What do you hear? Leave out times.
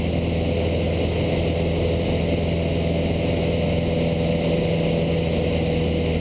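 Cessna 152's four-cylinder Lycoming engine and propeller droning steadily in flight, heard from inside the cockpit.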